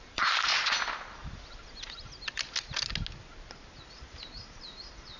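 A single shot from a Marlin Model 80 .22LR bolt-action rifle, a sharp crack about half a second in, followed about two seconds later by a quick run of metallic clicks as the bolt is worked to eject and chamber a round. Birds chirp faintly after it.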